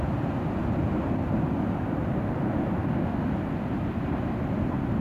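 Benbow's active lava lake on Ambrym volcano boiling and fountaining: a steady low rumble of churning lava and escaping gas.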